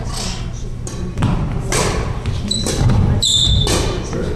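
Badminton rally: sharp racket hits on the shuttlecock and thuds of footsteps on a wooden court floor, with a short shoe squeak about three and a half seconds in.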